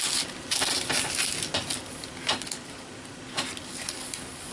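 Wax paper crinkling and rustling as a hand smooths it over a wet painted page and peels it off: a few rustling bursts in the first second, then scattered light crackles.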